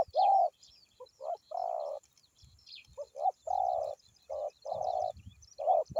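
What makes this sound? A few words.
dove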